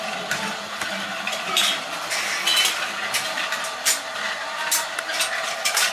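Lego Duplo battery train running on plastic track, its small motor whirring steadily with irregular light clicks and clatters as it rolls along.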